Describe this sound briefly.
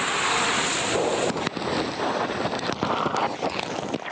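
Water rushing through an enclosed twister tube water slide as a rider slides down it at speed, a loud steady rush.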